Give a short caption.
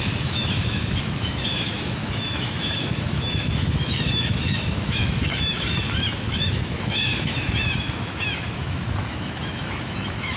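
Birds chirping in quick, repeated high calls, over a steady low rumble of wind on the microphone.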